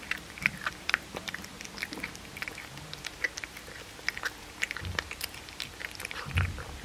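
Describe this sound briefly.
A blue tortoiseshell cat chewing a boneless raw chicken thigh close to the microphone.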